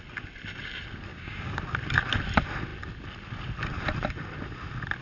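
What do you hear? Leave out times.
Skis sliding and turning over packed, groomed snow, a continuous hissing scrape with a few sharp clicks, mixed with wind on the microphone.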